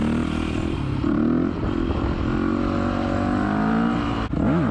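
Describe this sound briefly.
Yamaha YZ250F dirt bike's four-stroke single-cylinder engine running under way, its revs rising and falling repeatedly as it is ridden.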